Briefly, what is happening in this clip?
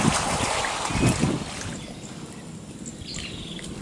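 Steady low drone of distant motor fishing boats' engines over small waves lapping.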